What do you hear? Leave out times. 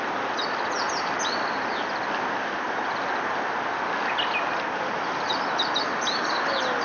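Many small birds chirping in quick, high calls throughout, over a steady hum of distant road traffic.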